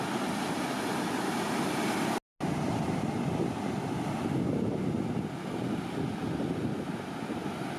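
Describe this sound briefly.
Continuous wash of breaking ocean surf with wind on the microphone, an even, low-heavy rush.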